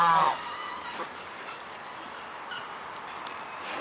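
A single short honking animal call, about half a second long, right at the start, followed by quiet outdoor background.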